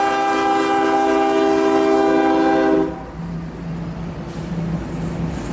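Diesel freight locomotive's air horn sounding one long chord at a grade crossing, cutting off about two and a half seconds in, followed by the rumble of the locomotives rolling past.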